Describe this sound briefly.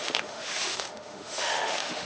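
Footsteps and rustling in brush.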